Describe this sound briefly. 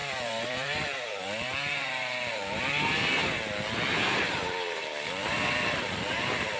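Stihl two-stroke chainsaw ripping a log lengthwise.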